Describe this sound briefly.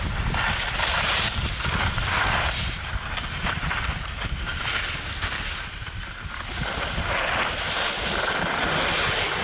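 Wind buffeting a GoPro's microphone while skiing downhill.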